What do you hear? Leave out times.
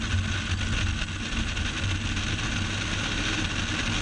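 Cessna 172's four-cylinder piston engine and propeller running at takeoff power during the takeoff roll, heard from inside the cabin as a steady low hum.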